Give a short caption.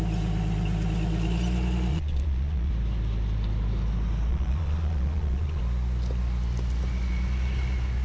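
A vehicle engine running steadily.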